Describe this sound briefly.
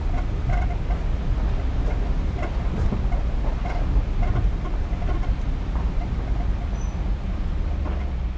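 Ram Power Wagon pickup driving along a rough dirt track, heard from inside the cab: a steady low rumble of engine and tyres with scattered small knocks and rattles.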